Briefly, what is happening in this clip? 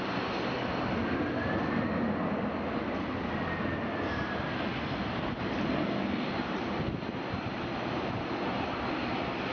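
Boeing 767-300ER jet airliner on its landing roll.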